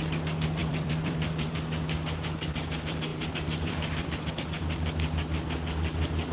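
Garden sprinkler ticking fast and evenly, about seven or eight ticks a second, over a steady low hum.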